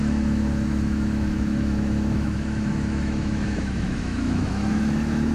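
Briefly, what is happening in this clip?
An ATV engine running under throttle across sand.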